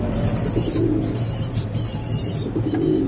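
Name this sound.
pigeon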